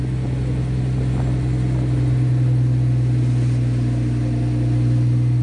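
Fishing boat's engine running steadily with a deep, even drone, while seawater washes across the deck.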